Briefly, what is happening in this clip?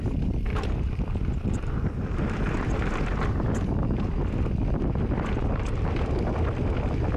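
Wind buffeting the microphone at downhill riding speed over the rumble of mountain bike tyres on a dirt trail, with frequent short clatters and knocks from the bike over the rough ground.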